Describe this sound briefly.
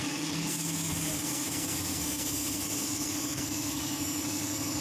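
A motor running steadily with a constant hum.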